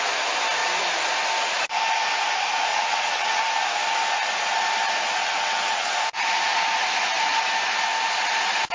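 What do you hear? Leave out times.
TECO tower corn dryer's fans and burner running: a steady rush of air with a steady whine through it, cutting out briefly a few times.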